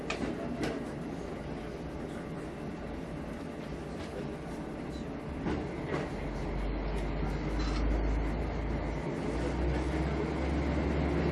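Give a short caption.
KiHa 54 diesel railcar running along the line, heard from its rear driver's cab: a steady rumble of wheels on rail with a few sharp clicks from the track.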